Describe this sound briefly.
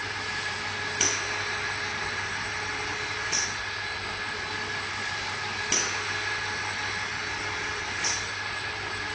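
Gottschild HBS 2500 automatic polishing machine running, its spindle motor spinning a buffing pad over a high-gloss lacquered panel: a steady whine and hum.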